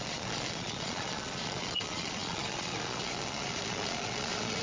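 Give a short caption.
Electric RC model P-47 Razorback warbird flying past. Its motor and propeller give a faint, steady whine that grows a little louder and slides slowly down in pitch as it comes through.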